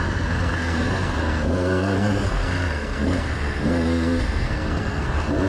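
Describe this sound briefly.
Off-road motorcycle engine revving under hard riding, its pitch rising and falling several times with the throttle over a steady low drone.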